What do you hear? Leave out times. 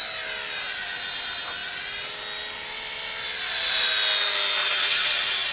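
HobbyZone Champ RC airplane's small electric motor and propeller whining in flight.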